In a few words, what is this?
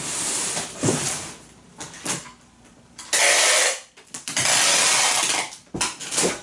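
packing tape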